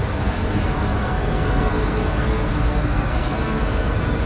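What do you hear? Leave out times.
Outdoor city ambience during a walk in snowfall.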